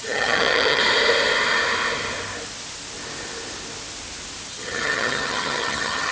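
A woman breathing slowly and audibly while holding a yoga stretch: one long, soft breath in the first two and a half seconds, then another starting about five seconds in.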